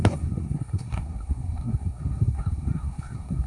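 Hoofbeats of a pony being ridden, a dense run of low thumps with a few sharp clicks. Near the end a bird calls three short rising-and-falling notes.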